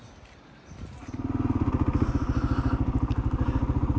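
Single-cylinder engine of a Kawasaki KLR 650 motorcycle, coming in about a second in and then running steadily with an even, pulsing beat.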